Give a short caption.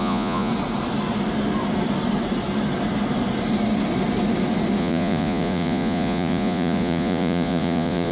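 Standing LMS Stanier Black Five 4-6-0 steam locomotive 44871 letting off steam: a steady, unbroken hiss at an even level.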